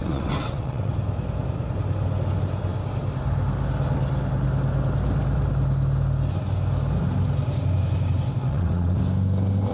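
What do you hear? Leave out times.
Scania 164L 580 V8 diesel truck engine with an open exhaust, running under load in the cab. Its deep note climbs and drops as the truck pulls through the gears.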